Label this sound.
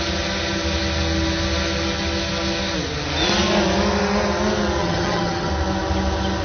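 drone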